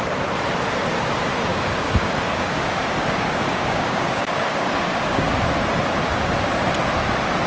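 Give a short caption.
Fast mountain river rushing over rapids: a steady, even roar of whitewater.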